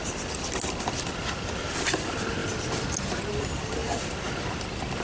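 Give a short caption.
Irregular small plastic clicks and taps from handling a GoPro Karma drone's arm and fitting its wiring-harness connectors by hand.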